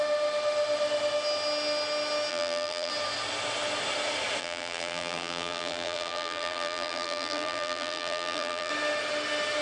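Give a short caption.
CNC router spindle whining steadily while its bit cuts through a wood panel.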